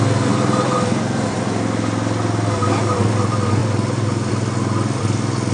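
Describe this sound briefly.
Engine of a Jo Beau B37-110 remote-control tracked stump grinder running steadily as the machine drives off on its tracks.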